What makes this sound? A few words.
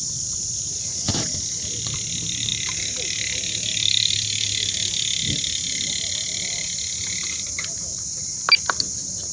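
cicada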